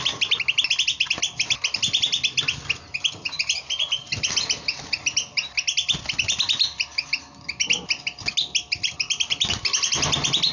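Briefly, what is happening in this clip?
European goldfinch twittering and calling in a rapid, almost unbroken chatter of sharp chirping notes. This is the contact call goldfinches use in the wild to call to one another, the sound used to set caged goldfinches singing.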